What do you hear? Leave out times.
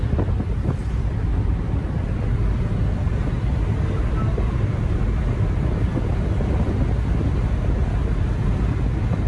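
Steady road and wind noise heard inside a moving car's cabin: a low, even rumble of tyres on the road surface at cruising speed.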